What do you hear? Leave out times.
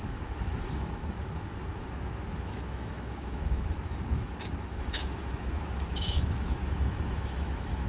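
A steady low background rumble.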